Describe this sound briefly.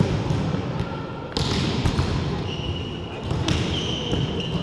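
Indoor volleyball rally: the ball struck several times by players' hands and forearms in sharp smacks, with voices in the background and echo from the hall.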